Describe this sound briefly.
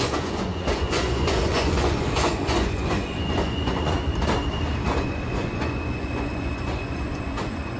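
R160 subway car running on elevated track, heard at the car's end door: rapid clicks of the wheels over rail joints over a steady rumble. The clicks thin out and the level eases as the train slows near a station.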